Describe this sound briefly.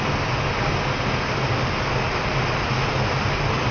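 Steady rush of airflow and engine noise inside an Airbus A320 cockpit on short final approach, with a constant low hum underneath.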